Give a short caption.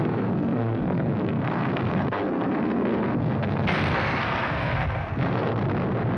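Continuous loud din of artillery and mortar fire with shell bursts, on an old newsreel soundtrack.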